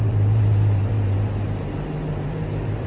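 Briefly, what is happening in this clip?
Ram 1500 TRX's supercharged 6.2-litre Hemi V8 idling, a steady deep hum.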